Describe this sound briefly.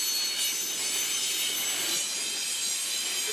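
Freight train cars rolling past, their steel wheels squealing against the rail in several steady high tones over the rumble of the wheels.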